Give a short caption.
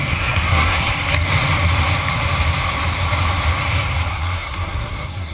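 Dirt bike engine running as it is ridden, the engine note rising and falling with a few brief dips, heard from a helmet-mounted camera with wind rushing over the microphone.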